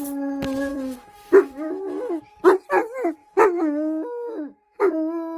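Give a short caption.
Black long-coated German Shepherd-type dog (a wolfdog) howling, set off by sirens.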